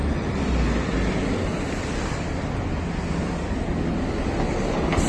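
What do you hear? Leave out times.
Street traffic: car engines running and passing close by, their pitch rising and falling.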